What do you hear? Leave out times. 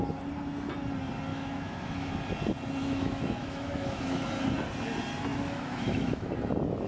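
Tracked excavator digging a trench: its diesel engine and hydraulics run steadily under load, with a few knocks from the bucket now and then.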